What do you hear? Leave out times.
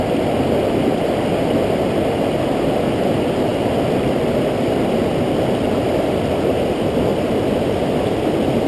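Steady rush of a fast mountain stream running over rocks and riffles, an even noise with no breaks.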